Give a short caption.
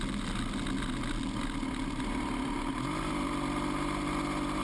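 MV Agusta F3 800's three-cylinder engine running at high revs at speed.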